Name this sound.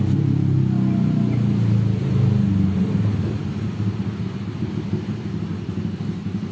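vehicle engine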